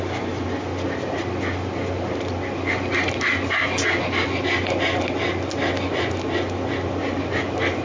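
Newborn Sheltie puppy, three days old, making short high squeaks in a quick even run of about four a second, loudest around three and a half seconds in.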